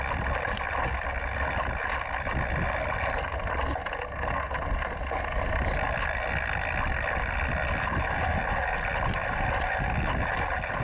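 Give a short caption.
Mountain bike ridden fast down a rocky dirt trail: a steady rush and rumble of tyres over dirt and stones, with many small knocks and rattles from the bike as it hits rocks.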